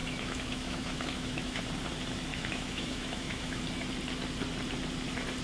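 Aloo kachoris deep-frying in oil over medium heat: faint, scattered crackling and sizzling, over a steady faint low hum.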